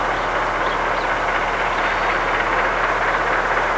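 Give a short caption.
Steam locomotive J1211 and its train running at a distance: a steady rushing noise with no clear chuff beat.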